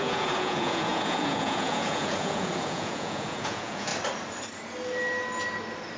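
Berlin U-Bahn A3-series small-profile train braking to a stop at a platform: rumble of wheels on rail, with a falling motor whine about half a second in. High brake squeals come about three and a half to four and a half seconds in, and the noise dies down near the end as the train halts.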